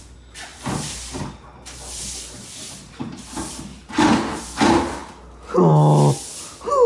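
A long-handled broom sweeping debris across paper floor protection in short swishing strokes, about one a second, the strongest a little past the middle. Two short pitched sounds come near the end.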